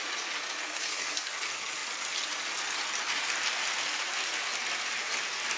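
Battery-powered Lego train running along plastic track: a steady rushing whir of the small electric motor and plastic wheels with faint light clicking, louder about halfway through as the train passes close.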